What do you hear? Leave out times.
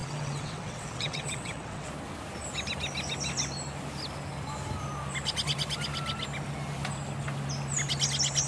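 Small birds chirping.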